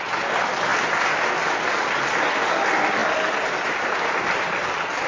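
Large theater audience applauding steadily, coming in at once and holding to the end.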